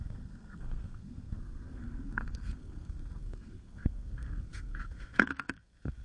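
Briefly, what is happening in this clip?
A GoPro camera on a magnet-fishing rope is thrown into dock water.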